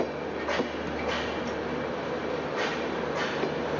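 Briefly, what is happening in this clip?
Bangladesh Railway intercity passenger coaches rolling past at low speed, their wheels clacking unevenly over rail joints above a steady rumble.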